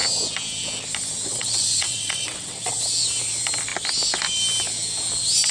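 Cicada singing in a rattling series of irregular clicks, with a short chirp about every two seconds.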